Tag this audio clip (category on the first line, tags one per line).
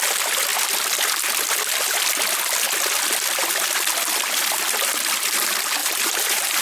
Soundscapes > Nature
river
waterstream
stream
creek